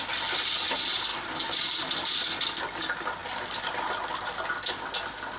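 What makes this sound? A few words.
beans pouring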